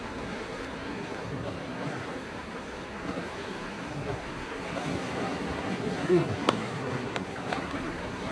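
Sea washing steadily against the rocks, with a few faint clicks about six and a half seconds in.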